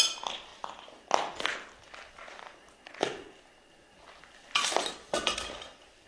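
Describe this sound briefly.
Footsteps crunching over loose rubble, broken plaster and scrap, setting off a handful of sharp, irregular clinks and clatters of debris.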